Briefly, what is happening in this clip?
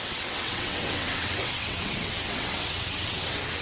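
Self-serve car wash high-pressure wand spraying a jet of water onto a car's body panels: a steady, loud hiss of spray, with a low hum underneath.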